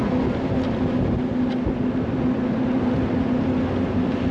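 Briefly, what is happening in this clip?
Bus engine running.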